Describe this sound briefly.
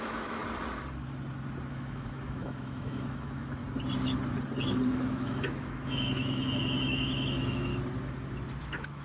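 A heavy vehicle's engine running steadily at a low, even pitch.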